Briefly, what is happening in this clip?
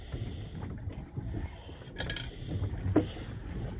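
Wind buffeting the microphone and a steady low rumble of sea and hull noise on a small boat, with a few short knocks and faint voices.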